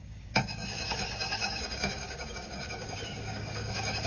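Steel knife blade filed against the side of an ocean jasper whetstone pendant: a steady scraping rasp of steel on stone, starting with a small click about half a second in. It is coarse grinding to bring back the edge at the knife's tip.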